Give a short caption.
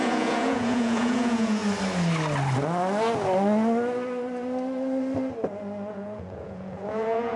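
Rally cars' engines revving hard at full throttle. The pitch climbs, drops sharply and climbs again several times as the cars brake, change gear and accelerate away through the corners.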